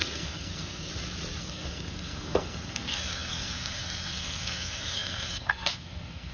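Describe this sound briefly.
Eggs frying in hot oil in a nonstick pan on a portable camp stove.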